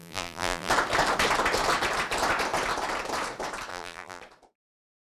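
An audience applauding: many hands clapping, building quickly to its loudest about a second in and slowly thinning, then cut off abruptly near the end.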